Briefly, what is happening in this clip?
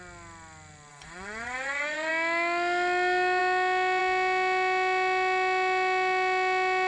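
Miniature 3D-printed Federal Signal STL-10 siren, its rotor spun by a small 130 DC motor, sounding an attack signal.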